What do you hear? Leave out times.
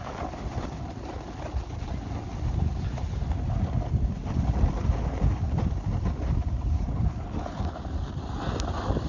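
Wind buffeting the microphone of a camera carried at speed down a ski slope: a steady low rumbling rush that swells and fades.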